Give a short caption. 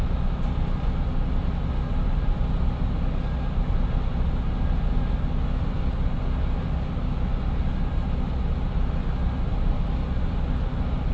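The KiHa 54 diesel railcar's two Niigata DMF13HS engines idling steadily while the car stands still, heard from inside the passenger cabin as an even low hum.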